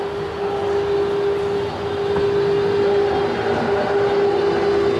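RhB electric railcar No. 51 rolling slowly past, with a steady electric hum from its drive over the rumble of its wheels, growing louder as it comes closer.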